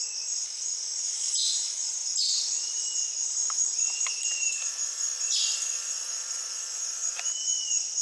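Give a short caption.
Steady, fast-pulsed high trill of insects. Over it run repeated short arching whistled notes and a few sharp clicks.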